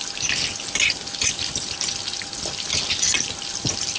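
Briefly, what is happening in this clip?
Marinated chicken pieces frying in a shallow pan of oil over a wood campfire: a steady high sizzle with irregular sharp pops and crackles as the pieces are stirred with a spoon.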